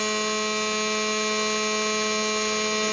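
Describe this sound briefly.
A steady electrical hum made of several fixed tones, unchanging in pitch and level.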